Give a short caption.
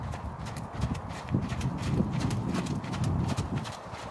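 Hoofbeats of a ridden horse trotting on wet, muddy arena footing: a steady, regular run of dull clip-clops.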